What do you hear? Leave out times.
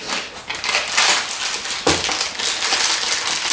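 Packaging of a box of shortbread biscuits being torn open by hand: crinkling and tearing, with a few sharp snaps.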